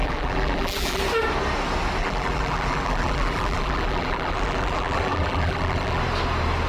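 Downtown street traffic running steadily, with a short loud hiss about one and a half seconds in and a low engine drone from about three and a half seconds in until near the end.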